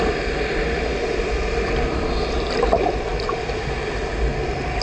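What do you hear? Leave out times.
Muffled underwater noise picked up by a camera held just below the surface: a constant low rumble with water sloshing and gurgling, and a few light clicks scattered through it.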